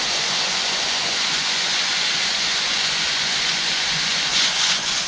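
Sliced milk cap mushrooms sizzling in a frying pan on a portable gas stove, a steady hiss, with a few soft knocks near the end.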